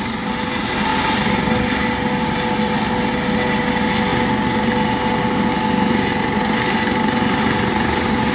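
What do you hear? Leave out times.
Twin-turbine Eurocopter AS365 Dauphin helicopter running on the ground with its rotor turning: a steady turbine whine over continuous rotor and engine noise.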